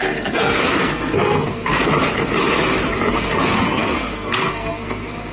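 Compact excavator's diesel engine running under load while its bucket scrapes and breaks up the road surface, with repeated grating of rubble and soil and a sharp knock about four and a half seconds in.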